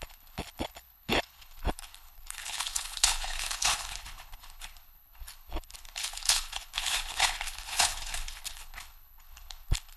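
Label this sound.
card pack wrapper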